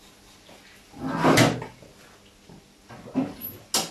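A kitchen drawer sliding, loudest about a second in, followed by a softer knock and a sharp click near the end.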